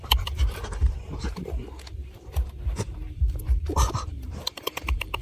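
Scratching and scraping with many small clicks and dull low thuds throughout.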